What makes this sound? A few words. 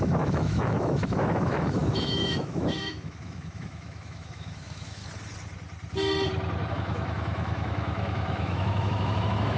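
motorcycle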